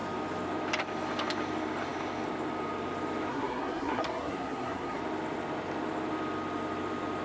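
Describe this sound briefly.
Kubota mini excavator's diesel engine running steadily under hydraulic load as the boom and bucket work.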